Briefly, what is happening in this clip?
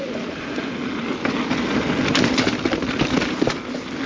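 Mountain bike rolling fast over a rocky, rooty dirt trail.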